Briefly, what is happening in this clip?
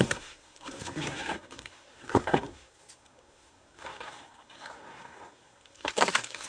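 Stones and dirt being handled.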